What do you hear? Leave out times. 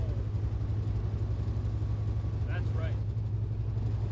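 Truck engine and road noise heard inside the cab while driving: a steady low drone. A few brief, faint voice sounds come over it.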